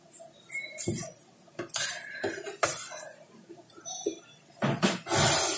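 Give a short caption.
Pencil sketching on paper.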